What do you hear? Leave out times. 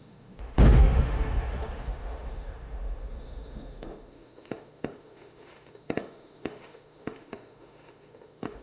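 Aerial fireworks shells bursting.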